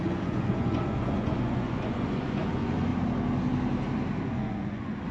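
Diesel engine of a Hidromek backhoe loader running steadily under load as the machine drives forward pushing soil with its front bucket.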